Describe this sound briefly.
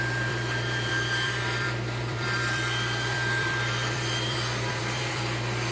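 Band saw ripping wooden strips.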